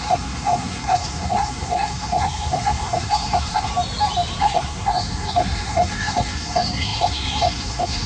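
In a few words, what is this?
bird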